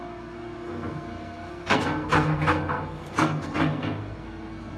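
Caterpillar 907H2 compact wheel loader's diesel engine running steadily while the hydraulic boom raises the bucket, with a burst of several loud clanks and knocks about halfway through.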